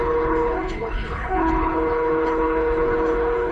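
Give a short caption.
Chime air horn of a Skunk Train locomotive sounding the grade-crossing signal, two long blasts, a short one and a long one, each holding several notes at once.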